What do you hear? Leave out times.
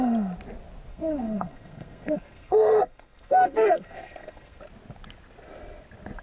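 Human voices muffled and hollow through the water around a submerged camera.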